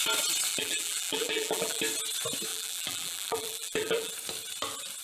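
Hot coconut-oil tempering of mustard seeds and curry leaves sizzling in a clay pot as thick curd-and-pineapple pachadi is scraped in from a steel bowl, the sizzle dying down as the mixture covers the oil. A wooden spoon knocks repeatedly against the steel bowl, some knocks ringing briefly.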